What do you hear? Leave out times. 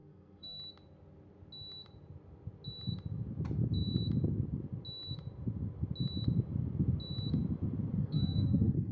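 Air conditioner indoor unit beeping in acknowledgement of remote-control button presses.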